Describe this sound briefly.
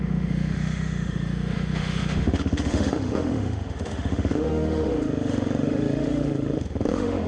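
Dirt bike engine running on a rough trail ride.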